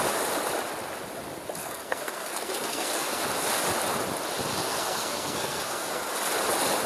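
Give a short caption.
Black Sea surf.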